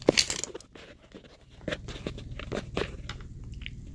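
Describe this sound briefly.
Handling noise from a steel tape measure being fetched and pulled out.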